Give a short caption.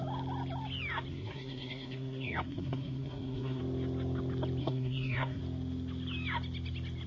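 Chickens calling.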